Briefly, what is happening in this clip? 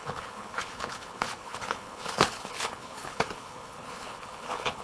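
Paper handling on a gel printing plate.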